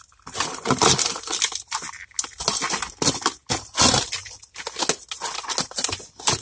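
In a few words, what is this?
plastic container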